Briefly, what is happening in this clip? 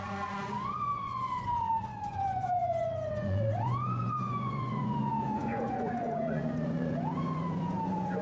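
A fire truck's siren heard from inside the cab, sweeping up quickly and sliding down slowly, over and over at uneven intervals, with the truck's engine running underneath.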